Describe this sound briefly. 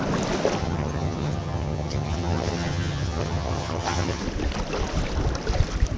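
Sea water sloshing and splashing as a gill net is handled and lifted from the water by hand.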